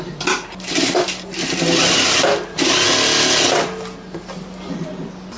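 Industrial sewing machine stitching in two short runs of about a second each, with sharp clicks as it starts and stops, sewing down the folded edge of a fabric strip.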